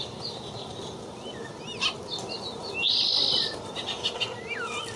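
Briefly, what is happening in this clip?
Outdoor birdsong: several songbirds chirping and calling.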